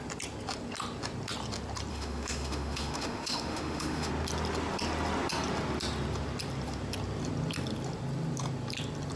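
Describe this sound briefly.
Close-up crunching and chewing of crispy breaded fried pork.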